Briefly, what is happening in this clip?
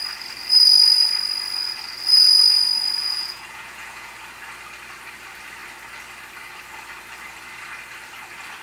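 Japanese bell cricket (suzumushi) singing.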